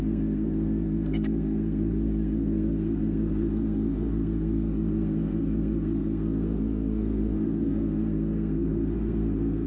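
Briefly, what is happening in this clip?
Honda CBR1000RR inline-four through an Arrow aftermarket exhaust, idling steadily.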